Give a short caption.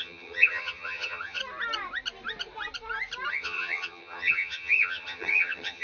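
Cockatiels chirping over and over in short calls, with two loud, rapid trilled calls.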